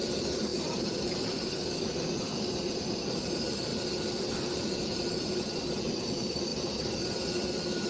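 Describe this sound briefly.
Fabric laser cutting machine running: a steady hiss with whines that rise and fall as the cutting head's motors drive it, and short high tones that switch on and off.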